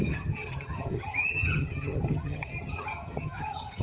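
Children's voices playing and calling out at a distance, a jumble of overlapping chatter with one higher call about one and a half seconds in.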